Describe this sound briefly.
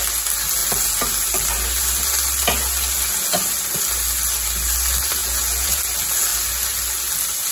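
Chopped jalapeño, onion, purslane and green beans sizzling steadily in hot oil in a frying pan. The vegetables are stirred with a wooden spoon, which gives occasional light clicks against the pan.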